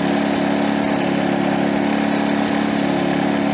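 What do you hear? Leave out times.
Earthquake Versa tiller's 99cc Viper single-cylinder engine running after carburetor repair.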